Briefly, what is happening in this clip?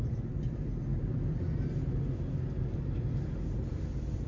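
Steady low drone of a moving car, heard from inside it, with several short vehicle-horn toots from the traffic around it.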